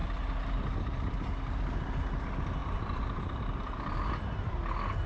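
Steady low outdoor rumble among parked trucks, with a faint high steady tone that sounds for about a second and a half in the middle and again briefly near the end.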